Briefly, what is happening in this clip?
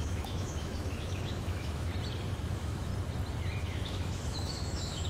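Outdoor ambience of birds chirping and calling, with several short high trills, over a steady low background rumble.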